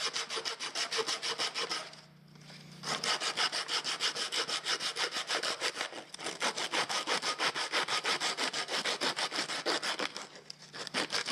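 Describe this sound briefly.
Sandpaper rubbed by hand quickly back and forth over a Baltic birch plywood slingshot clamped in a vise, in spells broken by short pauses.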